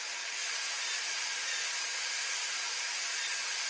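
Kitchen faucet running steadily, water pouring over canned corn in a colander in the sink.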